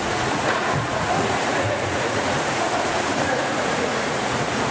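Steady splashing and churning water from kayaks and paddles in a pool, echoing in a large indoor hall, with faint voices underneath.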